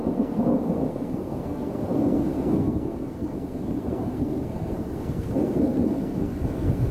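Thunder rumbling low and continuously, swelling several times.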